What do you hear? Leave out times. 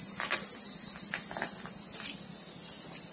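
Steady, high-pitched insect chorus from the mangrove forest.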